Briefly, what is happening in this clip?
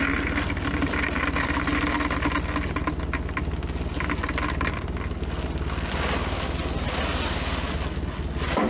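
Hollow plastic ignition spheres filled with potassium permanganate pouring from a plastic bag into a launcher's hopper, rattling and clattering against each other, with the bag rustling.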